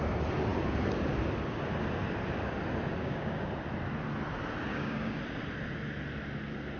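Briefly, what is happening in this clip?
Road traffic.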